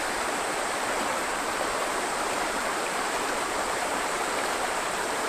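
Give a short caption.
Mountain valley stream flowing: a steady, even rush of water with no breaks.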